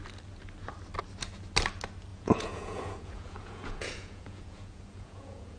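Scattered clicks and light clatter from handling the BSA Scorpion SE .22 PCP air rifle, the two sharpest about one and a half seconds in and just under two and a half seconds in, over a low steady hum.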